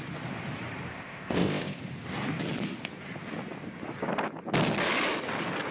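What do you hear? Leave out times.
Daytime fireworks going off in a dense, continuous barrage of bangs and booms that rumble into one another.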